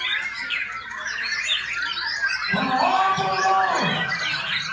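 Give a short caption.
Several white-rumped shamas (murai batu) singing at once from hanging contest cages: a dense, unbroken mix of whistles, trills and chirps. Short bursts of crowd voices break in a few times.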